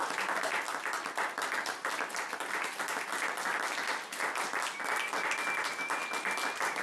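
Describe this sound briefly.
Audience applauding.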